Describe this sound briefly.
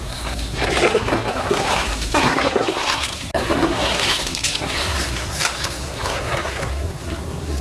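Pond water splashing and lapping around a small wooden boat in irregular bursts as floating leaves are pulled out of the water.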